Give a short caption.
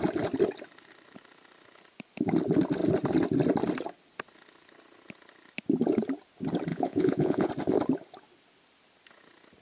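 A diver's breathing heard underwater.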